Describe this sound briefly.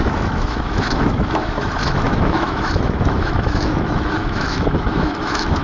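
Mountain bike riding over a leaf-strewn dirt singletrack: steady rolling noise with frequent clicks and rattles over bumps, and wind on the camera microphone.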